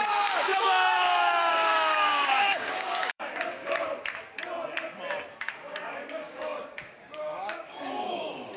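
Football stadium crowd: many voices shouting and chanting together. After a cut about three seconds in, the crowd is quieter, with scattered short sharp knocks in the noise.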